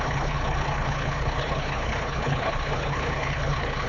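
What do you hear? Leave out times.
Cummins QSC 600 marine diesel, a six-cylinder turbocharged engine, running at idle, loud and steady, heard up close through the open engine hatch.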